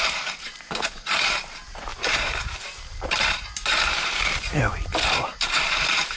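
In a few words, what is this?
rake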